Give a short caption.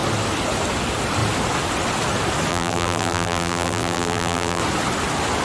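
Steady rush of water from a waterfall and rapids, an even, unbroken noise.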